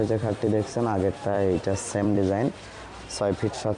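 A man's voice talking in short running phrases, with a brief pause about three seconds in.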